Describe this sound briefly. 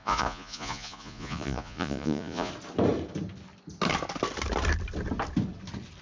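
Split cherry firewood being thrown log by log out of a pickup bed, clattering onto a concrete driveway and onto the pile: irregular knocks and clacks, some single and some in quick clusters, with a few louder crashes.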